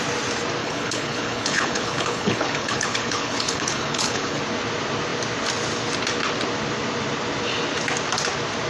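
Irregular sharp clicks and taps of hard plastic parts as a toy RC drift car's plastic chassis and differential housing are handled and pried at, coming in small clusters.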